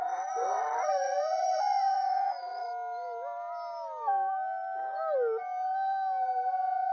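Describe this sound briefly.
A pack of wolves howling in chorus: several voices overlap, one holding a long, steady note while others rise and fall around it.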